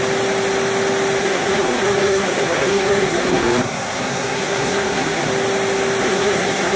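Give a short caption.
Vacuum cleaner switched on and running: a steady rushing whine.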